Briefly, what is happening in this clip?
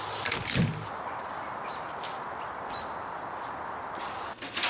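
Double doors of an outdoor storage shed swung shut.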